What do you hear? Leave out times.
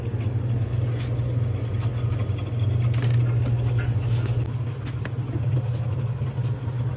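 Loud, steady low electrical hum of a refrigerator's freezer running with its door open, with scattered light clicks.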